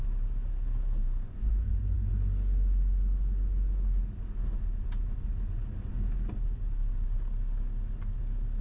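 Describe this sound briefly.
Toyota Land Cruiser 70's 1HZ inline-six diesel driving on a dirt road: a steady low engine drone and tyre rumble that swells and dips a few times, with occasional light knocks.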